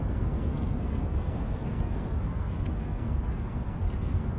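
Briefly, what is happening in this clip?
Wind buffeting the microphone: a loud, unbroken low rumble that flutters up and down in level.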